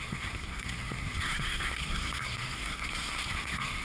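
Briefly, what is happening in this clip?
Skis sliding over packed snow, a steady hiss with a few short scrapes, with some wind on the microphone.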